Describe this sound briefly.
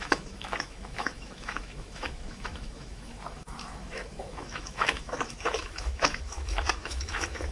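A person eating close to the microphone, chewing food in a creamy sauce with many small clicking mouth sounds.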